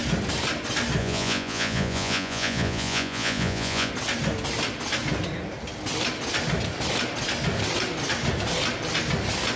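VFFS snack packaging machine with multihead weigher running, a fast regular clatter with a hiss on each stroke, about three strokes a second over a low machine hum. The rhythm breaks briefly about five and a half seconds in, then picks up again.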